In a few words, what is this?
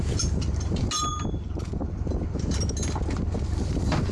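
boat engine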